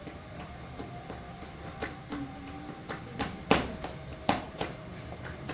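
Hands patting and slapping a round of flatbread dough as it is stretched and pressed onto a cloth-covered baking cushion: irregular soft taps, the two loudest about three and a half and four seconds in. A faint steady hum runs underneath.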